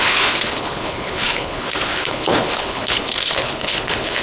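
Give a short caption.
Origami paper being folded and creased by hand: faint crinkling and rustling made of many small sharp clicks, with a couple of brief swishes as fingers slide along the paper.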